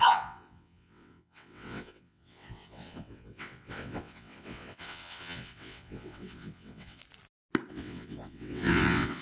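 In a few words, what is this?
dog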